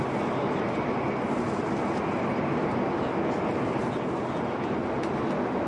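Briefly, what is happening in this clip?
Steady running noise of a metro train in motion, with a few faint clicks.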